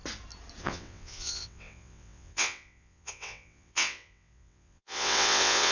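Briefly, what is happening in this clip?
A handful of sharp hammer taps and metallic clinks.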